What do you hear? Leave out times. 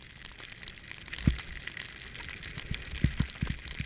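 Snowboard sliding through fresh powder snow: a steady hiss, with a few short low thumps scattered through it.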